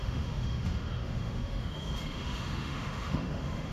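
Steady rumbling roar of a large fire burning through a multi-storey car park, with a thin steady high tone running through it and a small knock near the end.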